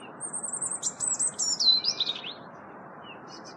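A small songbird sings one phrase starting about half a second in: a high, thin trill, then a run of notes falling in pitch, lasting about two seconds. A steady faint hiss runs underneath.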